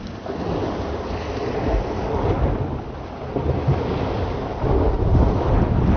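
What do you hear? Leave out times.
Sea surf breaking and washing against a rocky cliff base, with wind buffeting the microphone in a heavy low rumble.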